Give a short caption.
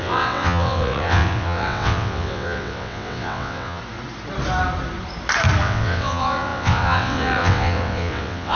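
A basketball bouncing on a gym floor.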